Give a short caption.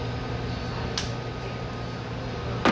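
Steady hum of kitchen equipment with a few light clicks as seasonings are handled.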